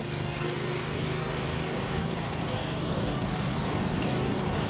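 Commercial ride-on lawn mower engine running steadily.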